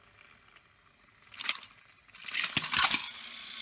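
Battery-powered plastic toy trains on plastic track, clicking and rattling. There is a short rattle about one and a half seconds in, a louder burst of clattering near three seconds, then a steady motor whir.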